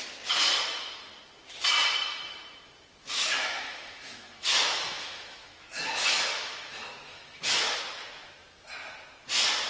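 Men exercising with hard, forceful exhales, one for each rep of bench dips and bent-over tricep kickbacks, about one every second and a half, a few of them with a grunt in them.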